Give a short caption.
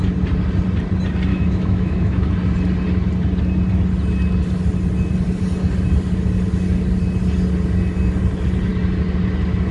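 A steady low engine hum with heavy rumble, holding one pitch throughout.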